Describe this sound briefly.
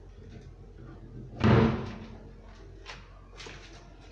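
Kitchen cabinet doors of HDF board being opened and shut.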